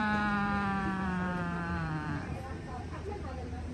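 A person's voice holding one long drawn-out note that slides slowly down in pitch and stops a little over two seconds in.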